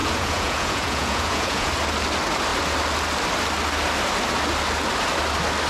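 The River Ness flowing fast, a steady rush of running water.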